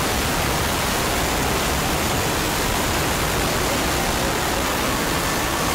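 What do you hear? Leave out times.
Loud, steady wall of harsh static-like noise, made of many audio clips layered on top of each other and sped up until they blur together.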